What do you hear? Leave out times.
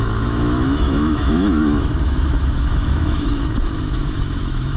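A KTM SX-F four-stroke motocross bike's engine revving up and dropping back again and again as it is accelerated through the gears and rolled off for turns, heard close up from on the bike.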